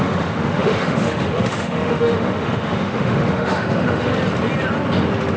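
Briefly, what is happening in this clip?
Road noise in the cab of a VW LT 46 van driving on a motorway: a steady, even rumble of engine and tyres.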